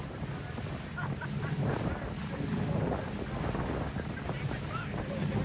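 Wind buffeting the microphone aboard a motorboat under way, over the low drone of its engine and the rush of water along the hull. The sound cuts off abruptly near the end.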